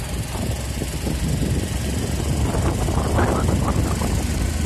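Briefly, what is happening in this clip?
Motorcycle engine running steadily while riding, with wind buffeting the microphone in gusts.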